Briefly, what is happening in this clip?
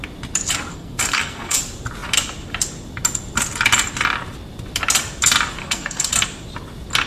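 Loose brass rifle cartridges clinking as they are picked out of a wooden tray and set in a row in a wooden magazine speed loader.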